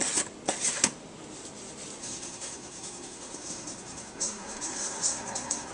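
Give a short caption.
Seasoning shaken from a shaker onto raw pork rib pieces in a stainless-steel colander.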